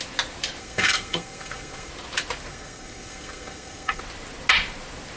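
Light clicks and taps of small parts handled and set down on a wooden workbench, the old wax capacitors taken out of a radio. Five or six scattered clicks, with one sharp knock near the end.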